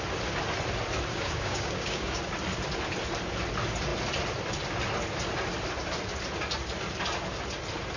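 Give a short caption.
Steady rain falling, with many sharp drop impacts on a surface throughout.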